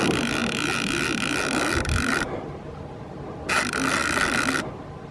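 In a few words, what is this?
fishing reel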